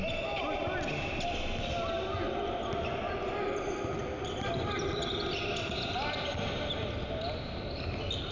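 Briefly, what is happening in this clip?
Basketballs bouncing on a hardwood gym floor during play, with indistinct players' voices echoing in a large gym.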